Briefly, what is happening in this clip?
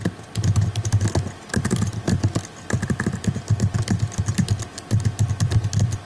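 Typing on a computer keyboard: quick runs of uneven key clicks with short pauses between them.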